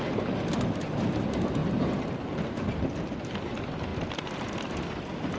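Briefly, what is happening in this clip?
Pickup truck driving on a gravel road: steady tyre and road rumble with scattered small ticks and rattles, and wind noise on the microphone.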